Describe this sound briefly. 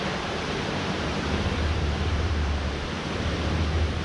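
Steady rush of water, with wind buffeting the microphone in uneven low gusts.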